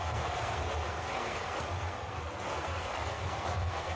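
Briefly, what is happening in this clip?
ANYmal C quadruped robot's joint actuators running under a high-rate (50–200 Hz) learned control policy as it steps: an uneven, pulsing low hum with rough noise, the sound of the motor vibrations that come from aggressive actuation tracking.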